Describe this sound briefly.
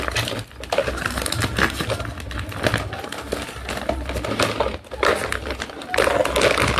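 Clear plastic packaging bag crinkling and rustling in irregular bursts as it is pulled off a plastic toy cart, with a few sharp clicks.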